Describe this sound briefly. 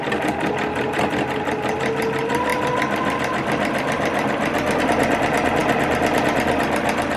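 Electric domestic sewing machine stitching a seam at a steady fast speed, the needle going in a rapid even rhythm over a faint motor whine.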